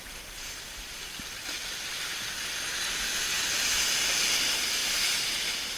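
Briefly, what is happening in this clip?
Sea surf washing in among shoreline boulders: a steady hiss of foaming water that swells and fades a few times as the waves come in and draw back.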